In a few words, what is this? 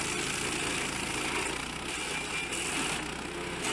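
chipper engine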